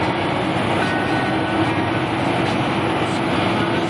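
Semi truck driving at highway speed, heard inside the cab: a steady drone of engine and road noise with a constant hum running through it.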